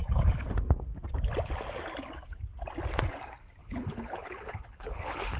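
Legs wading through shallow water: uneven swishing splashes, one stride after another.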